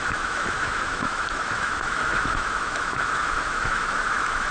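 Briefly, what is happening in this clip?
Bicycle rolling over brick paving, a steady tyre-and-road hiss muffled by the camera's waterproof case, with scattered sharp clicks and taps.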